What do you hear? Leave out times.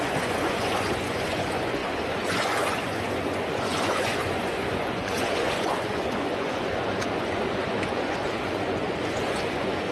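River current flowing steadily past, a constant rushing noise.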